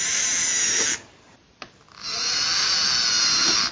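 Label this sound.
gecko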